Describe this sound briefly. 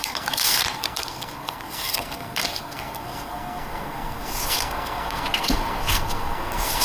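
Foil Digimon Card Game booster pack crinkling and tearing as it is opened.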